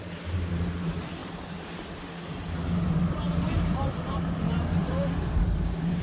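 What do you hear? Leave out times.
A boat's engine running at trolling speed.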